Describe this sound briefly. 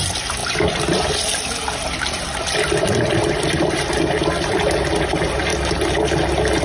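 Water running steadily from a tap.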